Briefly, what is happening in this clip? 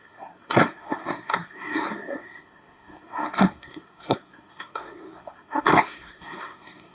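A hoe chopping into soil and roots at the base of a banana plant, digging out a banana sucker.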